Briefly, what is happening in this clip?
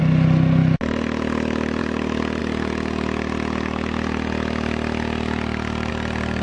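Garden tractor engine running steadily at high speed under load as it pulls a weight-transfer sled.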